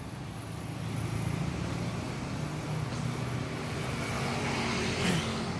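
Steady low hum of a motor vehicle engine running nearby, with a short burst of noise about four and a half seconds in.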